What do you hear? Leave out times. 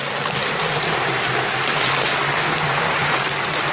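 Footsteps crunching and brushing through dense jungle undergrowth and leaf litter: a continuous rustle with many irregular crackles.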